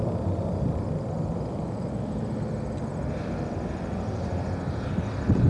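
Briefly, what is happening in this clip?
Boeing 737-200's Pratt & Whitney JT8D turbofans rumbling as the jet climbs away after take-off, the sound slowly fading with distance.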